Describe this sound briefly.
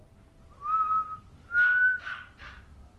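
Three short, high whistles from a person.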